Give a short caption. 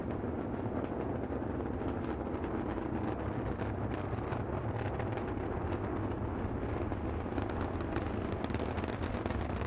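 Falcon Heavy rocket's 27 Merlin engines heard from a distance during ascent.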